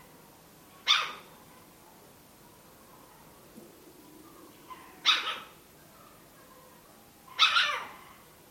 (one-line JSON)
{"title": "Nullatanni, Munnar, Kerala, India - dawn in Munnar - over the valley 4", "date": "2001-11-05 06:29:00", "description": "dawn in Munnar - over the valley 4", "latitude": "10.09", "longitude": "77.06", "altitude": "1477", "timezone": "Asia/Kolkata"}